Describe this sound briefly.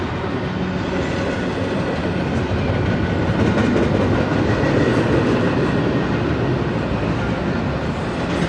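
Double-stack intermodal freight train rolling past, its loaded well cars and containers making a steady, unbroken running noise of steel wheels on rail.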